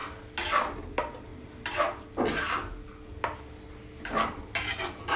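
Flat metal spatula scraping around a metal kadai as it stirs thick tomato gravy, about ten short rasping strokes at an uneven pace.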